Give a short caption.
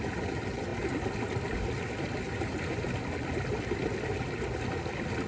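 Splashing water over a steady outdoor background of moving water.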